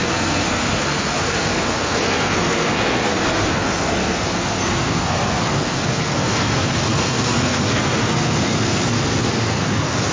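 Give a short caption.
Steady, even hiss of factory-hall background noise in a large bus assembly plant, with no single machine standing out.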